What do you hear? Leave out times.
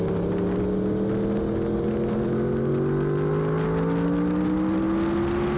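Inline-four sportbike engine at road speed, recorded on the bike.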